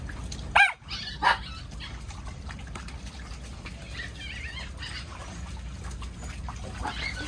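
A dog barks twice in quick succession about half a second in, loud and sharp, over the steady splashing of dogs wading in a shallow paddling pool.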